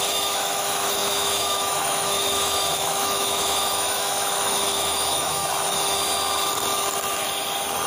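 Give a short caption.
Electric hand mixer running steadily, its motor whining on one held pitch while its two beaters whip a thick cream mixture in a bowl.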